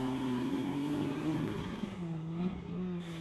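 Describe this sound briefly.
Ursus Limited Super Stock pulling tractor's engine at full throttle under load while pulling the sled.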